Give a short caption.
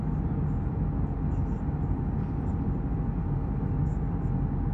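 Steady cabin noise of an Airbus A320 in flight, the engines and rushing air heard from inside the cabin.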